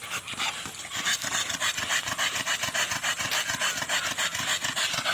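American bully dog panting rapidly: short rasping breaths in a quick, even rhythm.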